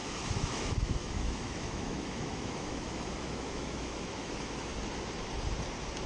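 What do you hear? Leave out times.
Surf breaking and washing up a sandy beach, a steady rushing hiss.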